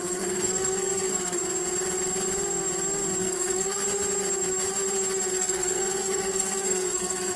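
Brushless motors and propellers of a 250-size quadcopter (Diatone Blade 250) whining loudly, heard from close up through its onboard camera. The pitch wavers up and down a little with throttle changes, with a steady thin high-pitched whine above it.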